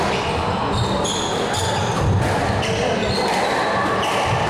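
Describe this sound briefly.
Squash players' court shoes squeaking sharply and repeatedly on the wooden court floor, mixed with dull thuds of footwork and ball, echoing in a large hall.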